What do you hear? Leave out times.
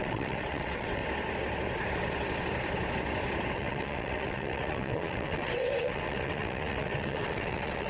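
Diesel engine of a city snowplow truck running as it comes up the road with its plow blade down in the snow.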